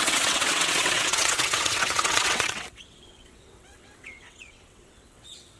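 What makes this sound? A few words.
pouring water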